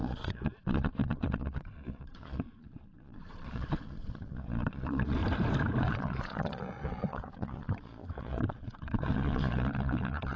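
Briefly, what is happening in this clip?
Scuba diver's exhaled bubbles rumbling in repeated long bursts, heard muffled through the camera's underwater housing. Later comes water sloshing and splashing around the diver at the surface.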